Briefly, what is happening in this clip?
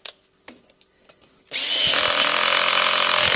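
Handheld power drill spinning a long bit down the pre-drilled holes of a clear acrylic block to smooth the hole walls, with a steady whine.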